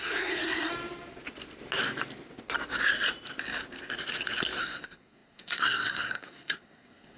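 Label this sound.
ice chewing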